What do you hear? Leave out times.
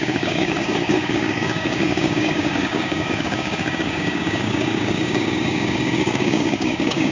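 Electric mixer whipping egg whites for soufflé pancake batter.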